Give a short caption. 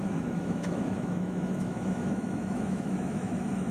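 Jet airliner cabin noise in flight: a steady dense rumble and hiss of engines and airflow, with a constant low hum.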